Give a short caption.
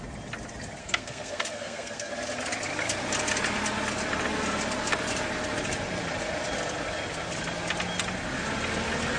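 A vehicle's engine and road noise, heard from a moving vehicle, with frequent short knocks and rattles.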